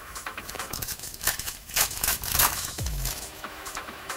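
Wrapper of a 2017 Chronicles Baseball card pack being torn open and crinkled by hand, faint, with the loudest rips about two seconds in and a soft thump a little after three seconds.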